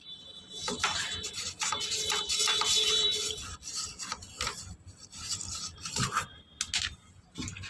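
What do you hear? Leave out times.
Toothbrush bristles scrubbing inside the plastic drain-filter housing of a front-load washing machine, in irregular strokes.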